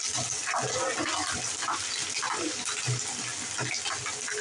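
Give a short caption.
Peeled garlic cloves frying in hot oil in a nonstick kadai, faintly sizzling with irregular small crackles and pops while a spatula stirs them.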